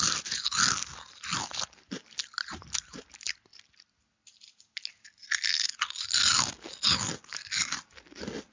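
Irregular crunching and rustling noises in uneven bursts, with a quiet stretch of about a second and a half near the middle.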